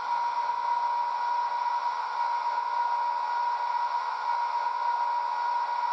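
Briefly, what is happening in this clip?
DCC sound decoder playing a Class 86 electric locomotive through a small model speaker: a steady electric whine with a hiss.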